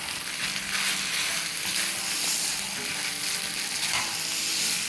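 Meat-and-vegetable stir-fry sizzling faintly in a stone-coated pan as it is stirred with a silicone spatula, with a few soft scrapes and clatters of the food being turned.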